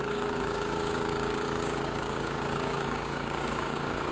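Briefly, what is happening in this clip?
Cub Cadet 2X two-stage snowblower's engine running steadily while the machine clears snow, its pitch shifting slightly a couple of times.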